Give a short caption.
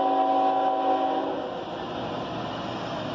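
CSX freight train's diesel locomotive blowing its air horn as it approaches.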